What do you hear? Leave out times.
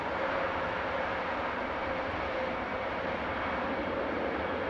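Four turboprop engines of an Airbus A400M Atlas running as the aircraft taxis, a steady drone of propeller and turbine hum with a high whine held on top.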